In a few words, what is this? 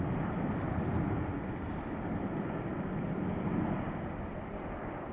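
jet airliner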